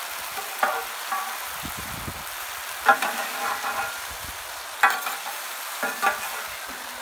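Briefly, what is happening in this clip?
Quails and plums sizzling on a hot plancha while metal spatulas scrape and clack against the steel plate as the birds are turned and stacked.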